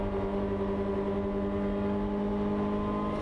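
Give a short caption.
BMW E30 318is's stock 1.8-litre four-cylinder engine running loud inside the cabin.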